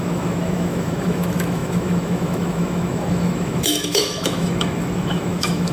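A metal slotted spoon clinks sharply twice against a glass bowl about three and a half seconds in, followed by a few lighter taps, over a steady low hum.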